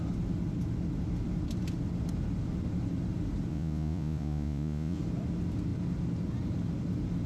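Airliner cabin noise on approach to landing: the steady low rumble of the jet engines and airflow heard through the fuselage, with a constant low hum.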